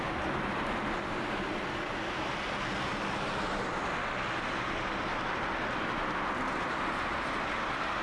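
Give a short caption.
The twin GE90 jet engines of a taxiing Boeing 777-300ER airliner, a loud, steady rush.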